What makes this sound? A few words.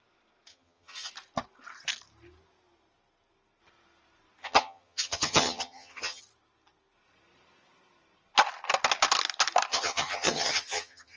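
objects being crushed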